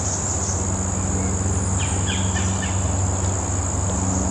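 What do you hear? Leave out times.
Insects trilling in one steady, unbroken high-pitched chorus, with a low droning hum underneath that shifts in pitch and strength.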